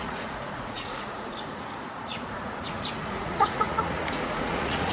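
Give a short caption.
Domestic hens clucking.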